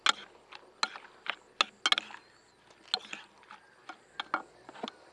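A fork clinking and scraping against a bowl as food is stirred and picked up: a dozen or so sharp, irregularly spaced clicks.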